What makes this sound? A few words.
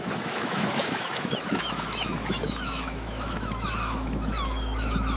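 sea waves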